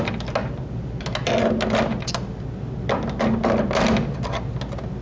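Needle-nose pliers pulling wire spade terminals off a dryer timer's connectors: faint, scattered clicks and taps with some rustling of the wires, and a sharper click about four seconds in.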